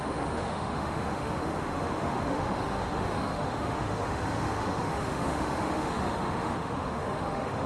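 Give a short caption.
Steady trackside rumble as a JR Kyushu 817 series electric train approaches the level crossing.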